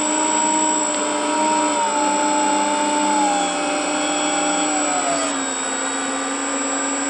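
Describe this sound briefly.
Electric motors and propellers of an RC tricopter, spinning inside ducted fans while it hovers: a steady whine of several tones that waver as the throttle changes.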